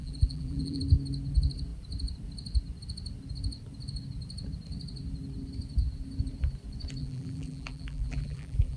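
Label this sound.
cricket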